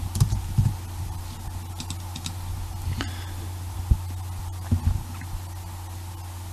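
Computer keyboard keys tapped in a quick run as a search term is typed, then a few separate clicks, over a steady low hum.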